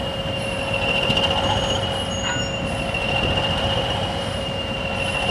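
Two BR-green heritage diesel locomotives, a Class 20 coupled to a Peak, run with their engines rumbling steadily. A steady high-pitched whistle sits over the rumble.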